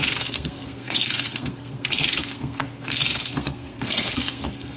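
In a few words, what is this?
ratchet wrench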